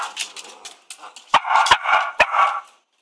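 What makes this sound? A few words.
dog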